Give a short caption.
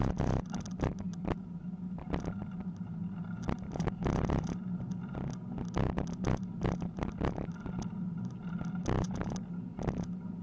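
A bicycle riding along an uneven asphalt path, heard from a camera carried on the bike: a steady low hum from the rolling, with frequent irregular knocks and rattles as the wheels hit bumps.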